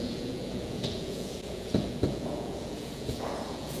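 Church congregation exchanging the sign of peace: a low hubbub of murmured greetings and people shifting, with two soft knocks about two seconds in.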